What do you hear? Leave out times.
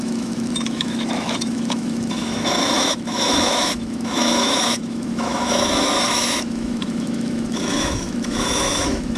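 Wood lathe running with a steady motor hum, while a hollowing tool cuts into the spinning hardwood blank in repeated bursts of scraping.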